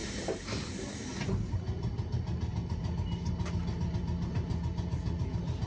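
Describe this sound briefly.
Keifuku Electric Railroad (Randen) tram heard from inside the cab while standing at a station.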